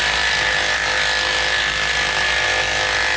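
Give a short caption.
Cordless impact wrench hammering on the threaded rod of a bushing press, pressing a tight control arm bushing into the axle housing's bracket. It starts in short bursts.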